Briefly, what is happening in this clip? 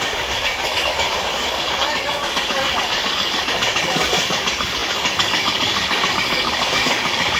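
Coaches of the Jammu Tawi–Kolkata Express running at speed, heard from the open doorway: a steady rush of wheels and wind over the rails.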